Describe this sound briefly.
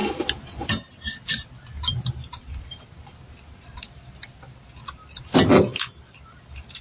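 A person eating with gloved fingers: scattered sharp clicks and small clinks as food is picked from a plate and steel tray, with mouth sounds of chewing.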